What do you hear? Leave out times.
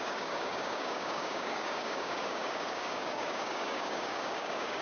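Steady rush of water from a wide, low waterfall pouring over a rock ledge and the river riffles below it, an even hiss that does not change.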